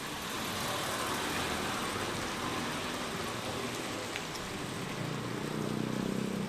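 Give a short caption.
Car traffic on a wet street.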